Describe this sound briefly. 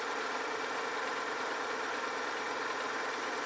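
Metal lathe running steadily with a light whine, taking a light finishing cut on a bronze bushing turned between centers on an expanding mandrel.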